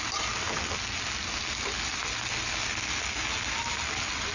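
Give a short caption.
Rice, lentils and vegetables sizzling in a stainless steel pan while a metal spatula stirs them, scraping and clicking against the pan.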